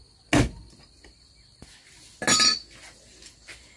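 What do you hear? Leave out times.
A hand tool striking bamboo.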